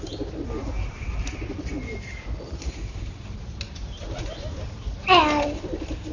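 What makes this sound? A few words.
rooster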